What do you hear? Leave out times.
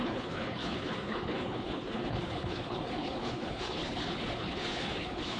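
Steady indoor mechanical hum with a background murmur of voices, broken by scattered knocks and clicks.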